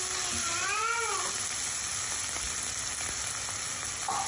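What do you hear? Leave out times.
Onions, tomatoes and green chillies sizzling steadily in oil in a stainless steel pan as a wooden spatula stirs and scrapes, with scattered knocks of the spatula against the pan.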